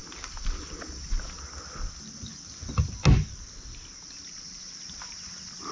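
Footsteps on soft, muddy ground, a soft thud about every 0.7 s for the first two seconds, then a single sharp knock a little after three seconds in. A steady high-pitched insect buzz runs underneath.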